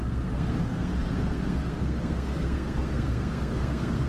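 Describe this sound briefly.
Steady low rumble of city street background noise.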